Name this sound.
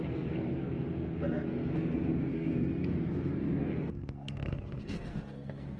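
outboard motor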